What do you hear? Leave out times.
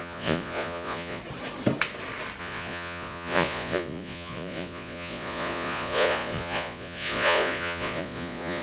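Latex modelling balloons squeaking and rubbing as hands twist them into a balloon animal, with scattered short clicks and handling noise.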